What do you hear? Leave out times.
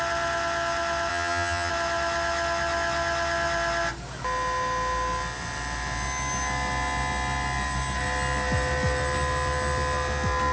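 CoroMill 390 indexable end mill with size 07 inserts cutting steel in a CNC machining centre: a steady, high multi-tone whine.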